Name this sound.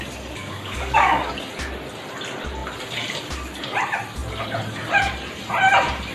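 puppy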